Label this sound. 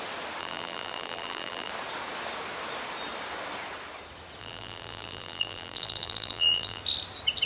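stream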